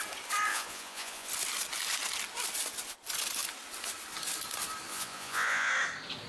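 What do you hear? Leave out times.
Crows cawing again and again in short runs of two or three harsh calls, over close rustling and crinkling of a plastic tarp being handled.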